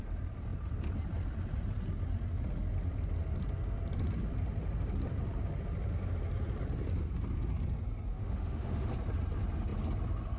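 Steady low rumble of a moving vehicle heard from inside the cabin: engine and road noise while driving.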